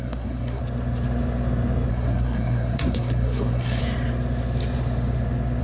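A steady low hum, with a few sharp clicks from balsa sticks being cut with a hobby knife on a cutting mat.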